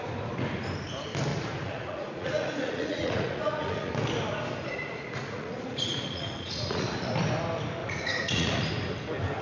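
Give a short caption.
Futsal game in a sports hall: a ball being kicked and bouncing on the wooden floor in scattered sharp knocks, with players calling out, all echoing in the large hall.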